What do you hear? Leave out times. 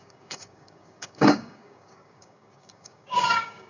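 Clear plastic bag crinkling and rustling as gloved hands press and smooth cookie dough flat inside it, with a few short squeaks of plastic rubbed under the fingers.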